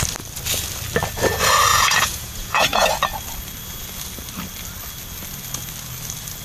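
Aluminium cooking-pot lid being slid aside on the pot, scraping and clanking against the rim, with two sharp clanks about one and a half to two and a half seconds in. After that only the faint sizzle of the wood fire grilling meat skewers.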